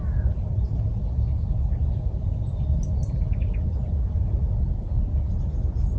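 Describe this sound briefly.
Outdoor ambience: a steady low rumble of wind on the microphone, with a few faint, scattered bird chirps.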